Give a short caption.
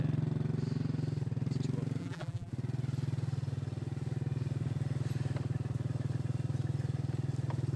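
Small motorcycle engine running steadily at low speed.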